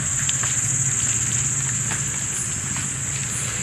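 Crickets chirring steadily in one high continuous tone, over a low steady hum.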